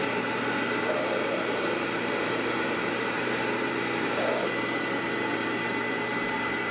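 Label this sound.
background hum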